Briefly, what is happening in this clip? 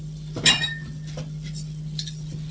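A few light clicks and taps of condiment bottles and caps being handled.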